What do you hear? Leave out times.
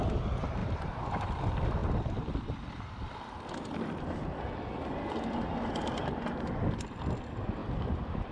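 Wind buffeting the microphone of a bike-mounted camera on a moving mountain bike, mixed with the rumble of tyres rolling over grass and asphalt and light rattles from the bike.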